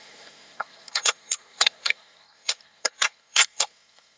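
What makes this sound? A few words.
soda cans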